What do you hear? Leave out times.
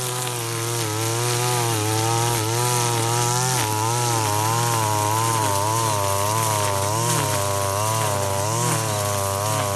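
KAAZ URP260AL 25cc brush cutter running at working speed while cutting grass.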